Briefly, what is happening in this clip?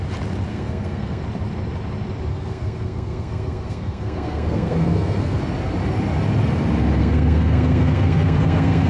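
Caterpillar C13 diesel engine and ZF automatic transmission of a NABI 40-foot transit bus, heard from the rear seats.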